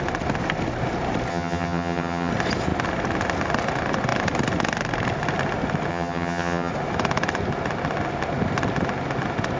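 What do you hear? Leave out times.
Jeep driving along a snow-covered road, heard from inside the cab: the engine runs at a steady note under constant tyre and road noise.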